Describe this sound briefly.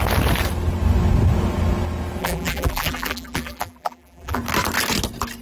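Car tyre rolling over and crushing foil snack packets: dense crackling over a low rumble.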